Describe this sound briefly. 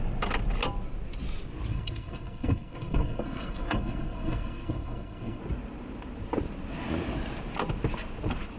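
Car heard from inside the cabin.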